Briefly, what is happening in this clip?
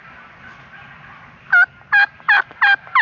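Turkeys yelping.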